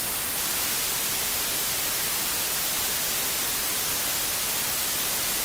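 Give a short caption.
Loud, steady static hiss, strongest in the treble, with no speech or other events: noise from a corrupted recording.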